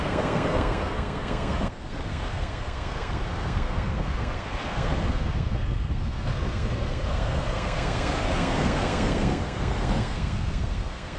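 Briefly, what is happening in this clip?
Sea surf breaking and washing on a beach, in repeated swells, with wind buffeting the microphone in a steady low rumble.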